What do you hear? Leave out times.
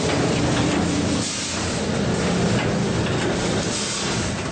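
Vertical form-fill-seal cat food bagging machine running.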